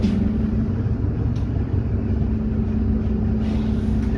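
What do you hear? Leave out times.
Solaris Urbino 12 IV city bus running with a steady, unchanging engine drone and hum, with a few faint clicks and knocks over it.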